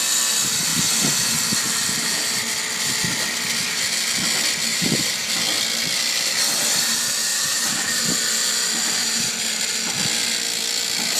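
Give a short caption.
Waveblade electric barnacle remover running steadily, its powered blade scraping hard, dried barnacles off a concrete surface, with faint irregular knocks as the shells break away.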